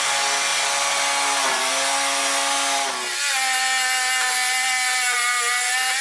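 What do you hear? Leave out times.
Small clicks of a jigsaw blade being fitted.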